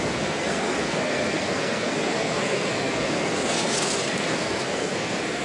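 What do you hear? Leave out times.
Steady rushing wind noise with no distinct events.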